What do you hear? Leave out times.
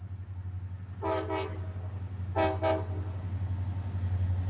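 Norfolk Southern freight train with diesel locomotives approaching and passing close by. The engine drone grows steadily louder and peaks as the locomotives go past.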